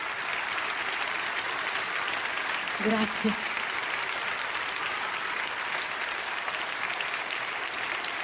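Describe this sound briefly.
Theatre audience applauding steadily, with a few voices calling out over the clapping.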